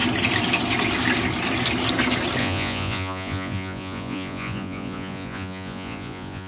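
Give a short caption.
Small electric bilge pump running with a low hum while water trickles and drips.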